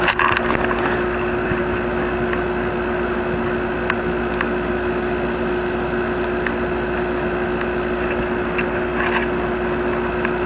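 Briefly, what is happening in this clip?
A cat licking ice cream from a waffle cone: soft scattered clicks and taps over a steady low hum.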